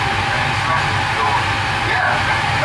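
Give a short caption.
Steady low hum and hiss of background room noise.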